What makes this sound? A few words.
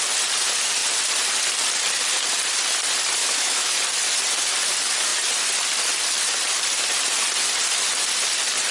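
rain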